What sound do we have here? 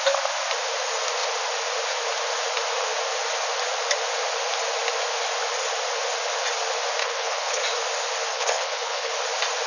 Sound effects > Animals
Recorded with TASCAM DR100mk2 +rode stereo mic. Night time field grasshoppers crickets
night, crickets